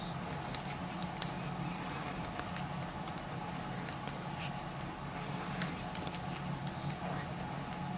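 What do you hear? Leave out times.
Metal 4 mm knitting needles clicking faintly and irregularly as stitches are knitted, over a steady low hum.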